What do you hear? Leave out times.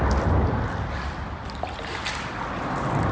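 Water sloshing, trickling and dripping from paddle strokes around a kayak and paddleboards, with a few light clicks and a low rumble that comes and goes.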